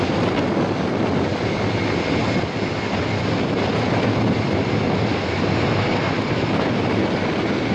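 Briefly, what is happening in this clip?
Airbus A400M's four Europrop TP400 turboprop engines and eight-bladed propellers running as the aircraft taxis: a steady, loud propeller drone.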